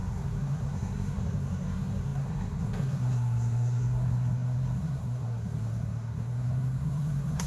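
Off-road vehicle engine running steadily: its note rises and grows louder about three seconds in, drops and wavers around five seconds, then settles back a little before the end. A single sharp click near the end.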